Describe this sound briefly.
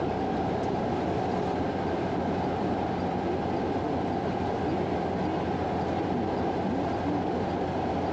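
Diesel power-pack engines of a self-propelled modular transporter running steadily: a constant loud mechanical drone with a faint steady whine above it.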